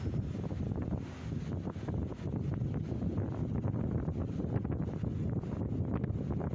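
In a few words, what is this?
wind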